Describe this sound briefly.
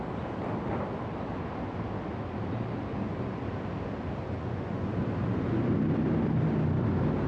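Steady city street traffic noise.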